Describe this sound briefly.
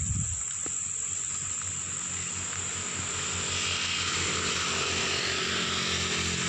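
Insects droning steadily at a high pitch.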